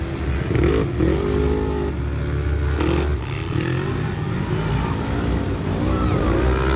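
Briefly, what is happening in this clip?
Several side-by-side UTVs racing on a dirt track, their engines overlapping and revving up and down in pitch as they go through the turns.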